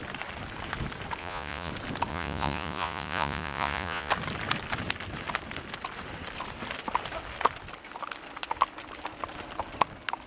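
Horse hooves clip-clopping on an asphalt highway, mixed with the hooves of a herd of cattle crossing the road. In the second half the clops thin out into sharper, separate clicks.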